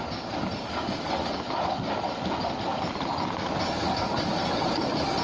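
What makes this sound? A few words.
steam train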